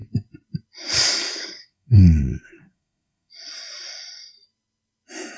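A man breathing and murmuring between words: a quick run of short, soft low voiced sounds, a breath in, a brief louder voiced murmur like a 'hmm', then two quieter breaths out.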